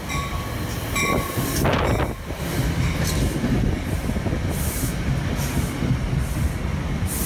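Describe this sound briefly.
Diesel-hauled commuter train running in along a station platform.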